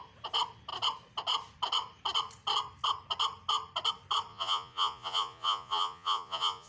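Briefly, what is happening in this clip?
Chukar partridge calling.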